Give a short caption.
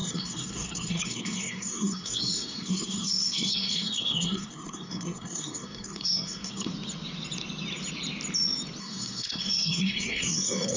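Blue tit nestlings begging with a parent in the nestbox: a dense, continuous stream of thin, very high-pitched cheeps.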